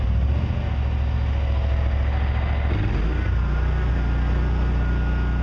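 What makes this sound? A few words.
lawn mower engine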